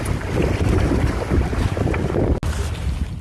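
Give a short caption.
Wind rumbling on the microphone over the wash of choppy water along the hull of a sailboat under way.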